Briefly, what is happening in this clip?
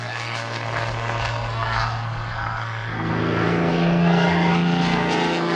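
MXS aerobatic monoplane's piston engine and propeller in flight.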